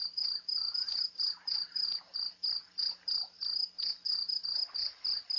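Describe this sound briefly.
Crickets chirping in a fast, steady, high pulse.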